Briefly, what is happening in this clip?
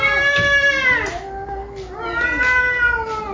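Two domestic cats yowling at each other in a territorial fight standoff: several long calls that rise and fall in pitch, the two voices overlapping and answering one another.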